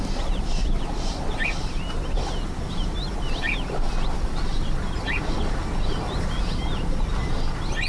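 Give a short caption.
Wild birds calling in the bush: many short chirps and calls scattered throughout, over a low steady rumble.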